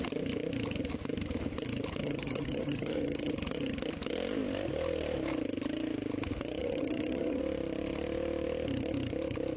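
Dirt bike engine running under load, its revs rising and falling as it is ridden along a rocky trail, with knocks and rattles from the rough ground in the first few seconds.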